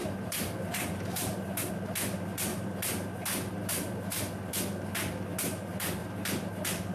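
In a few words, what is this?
jump rope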